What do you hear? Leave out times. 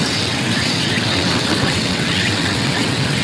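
Steady outdoor background noise.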